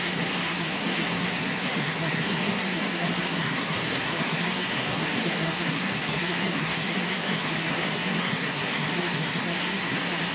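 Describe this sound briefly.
Steady room background noise: an unchanging low hum with an even hiss, like a running fan or air conditioner.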